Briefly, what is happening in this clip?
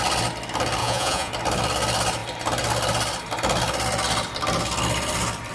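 Wood lathe running while a hand-held turning chisel cuts the spinning wood blank.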